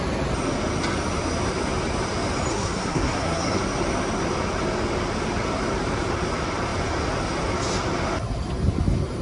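Steady rushing hum of large ventilation fans in a dairy freestall barn, with a few dull bumps near the end.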